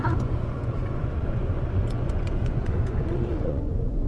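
Car moving slowly, heard from inside the cabin: a steady low rumble of engine and tyre noise.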